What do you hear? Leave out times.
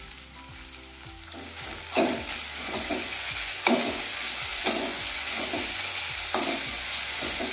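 Chopped capsicum and sliced onion sizzling in hot oil in a kadhai over a full gas flame.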